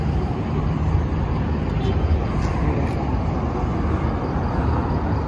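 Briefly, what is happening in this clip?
Steady low rumble and hiss of distant road traffic, without any single passing vehicle or event standing out.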